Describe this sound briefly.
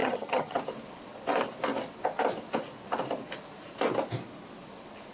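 A cat's claws scratching a cardboard scratcher: several quick bursts of short, raspy strokes.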